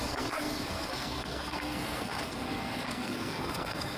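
Wind buffeting the camera microphone in a steady low rumble, with scattered crunching footsteps on a dry dirt and gravel path.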